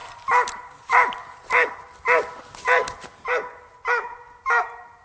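Squirrel dog barking treed at the base of a tree: short, evenly spaced barks, each rising then falling in pitch, about a dozen at just under two a second. The steady tree barking is the dog's sign that it has a squirrel up the tree.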